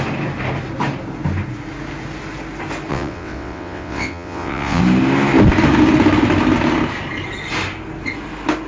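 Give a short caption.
Concrete hollow-block machine running: a steady motor hum.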